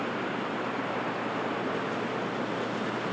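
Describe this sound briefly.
Airbus A350-900's twin Rolls-Royce Trent XWB turbofans at takeoff power on departure: a loud, steady jet rush.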